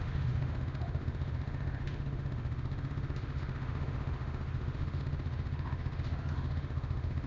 Zhuifen St., Dadu Dist. - Traffic sound
Traffic sound, A small square outside the station
Dadu District, Taichung City, Taiwan